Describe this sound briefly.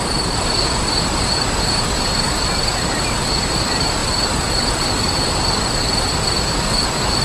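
Shallow river flowing over a stony riffle, a steady rushing that never changes. Over it runs a continuous high-pitched chirring of insects.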